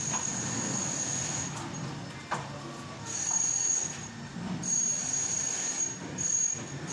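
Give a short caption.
Plasterer's trowel scraping across a gypsum plaster wall with a high, squeal-like scrape on each pass.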